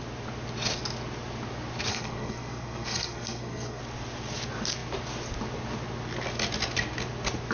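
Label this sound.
carving tool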